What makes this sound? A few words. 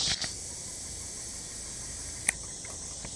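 insects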